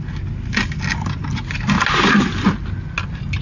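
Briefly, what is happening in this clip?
Hands working on a homemade plastic-bottle fish trap: scattered clicks, rustles and crinkles of plastic, netting and plant stalks being handled.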